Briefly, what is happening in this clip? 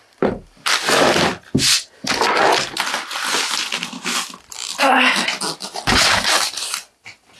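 A photo printer is pulled from its box: plastic wrap crinkling and rustling, and white foam packing blocks rubbing and scraping, in irregular bursts with a few knocks.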